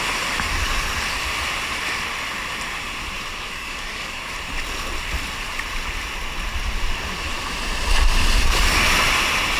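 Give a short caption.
Whitewater rushing over and around boulders, heard from a kayak running the rapid, with low buffeting on the microphone that swells up several times.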